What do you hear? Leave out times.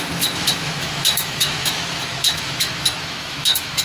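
Hand file sharpening the teeth of a sawmill band saw blade.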